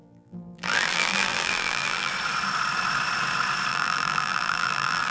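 Food processor motor starting about half a second in and running steadily with a high whine, its blade chopping raw almonds, walnuts and dates; near the end it cuts off and the whine falls as the blade spins down.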